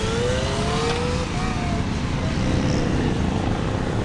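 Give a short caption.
Kawasaki ZX-25R's 250 cc inline-four engine revving up as the bike accelerates.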